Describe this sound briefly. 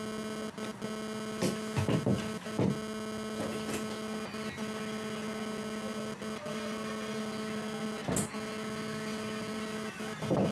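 A steady electrical hum on one low note with fainter higher tones above it. Several sharp knocks cut through it.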